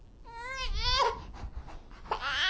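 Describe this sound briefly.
Newborn baby crying.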